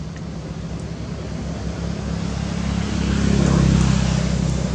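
A motor vehicle passing by: a steady engine hum and road noise that build to a peak about three and a half seconds in, then ease off.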